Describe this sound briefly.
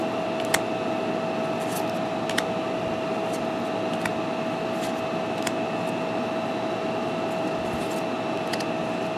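Trading cards being handled one at a time.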